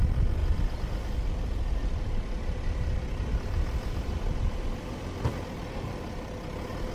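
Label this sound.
pickup truck engine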